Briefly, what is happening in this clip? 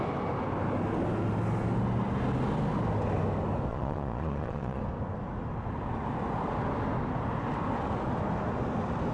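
Steady road traffic, with cars swelling past one after another.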